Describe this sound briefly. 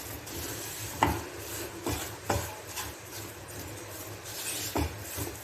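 Spatula scraping and turning a thick mass of besan roasting in ghee in a non-stick kadhai, with a few sharper knocks of the spatula against the pan. A low steady hum runs underneath.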